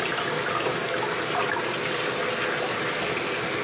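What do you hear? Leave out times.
Kitchen faucet running into a stainless steel sink, the stream splashing over whole fish in a glass baking dish as gloved hands rinse them, with small splashes throughout.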